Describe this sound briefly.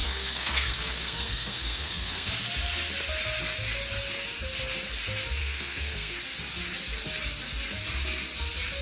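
Emery paper rubbed by hand over dried wall putty in rapid, steady back-and-forth strokes, sanding the putty smooth.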